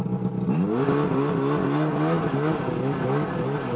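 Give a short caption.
Ski-Doo Summit X snowmobile's 800 cc two-stroke engine, running at a steady low speed.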